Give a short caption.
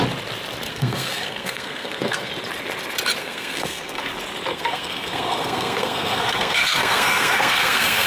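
Pork belly and marinated webfoot octopus frying on a round griddle plate, turned with metal tongs that tap and clink against the plate.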